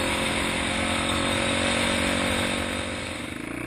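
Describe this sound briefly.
Off-road vehicle engine running under way, its revs rising and falling again and again.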